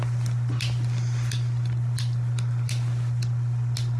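A series of sharp, short clicks, about one every 0.7 seconds, over a steady low electrical hum.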